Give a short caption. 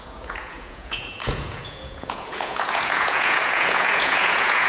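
Table tennis rally: a few sharp clicks of the celluloid ball on bats and table, with short shoe squeaks on the hall floor.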